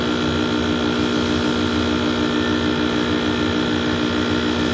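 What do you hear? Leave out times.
Steady electrical mains hum and buzz from an old CRT television, an unchanging chord of low tones, with a few faint brief ticks.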